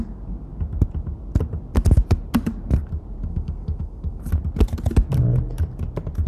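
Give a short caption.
Typing on a computer keyboard: irregular keystrokes.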